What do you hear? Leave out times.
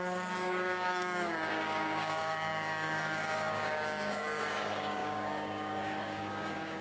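Evo 15cc two-stroke gasoline engine and propeller of a radio-controlled aerobatic plane in flight, running throughout with its pitch sliding down and back up several times as the throttle and distance change.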